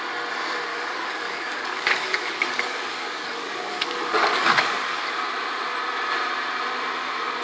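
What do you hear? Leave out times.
Caterpillar 523B tracked feller buncher's diesel engine running steadily.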